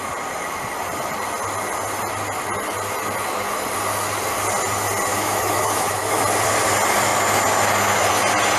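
Class 143 Pacer diesel multiple unit approaching along the track, its underfloor diesel engine and wheels making a steady hum and rushing noise that grows steadily louder as it draws near.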